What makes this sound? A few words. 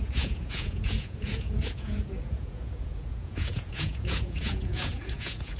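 trading cards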